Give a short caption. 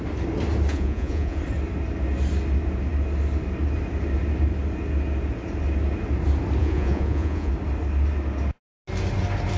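Class 180 Adelante diesel multiple unit's Cummins diesel engines running with a steady low drone and scattered light clicks.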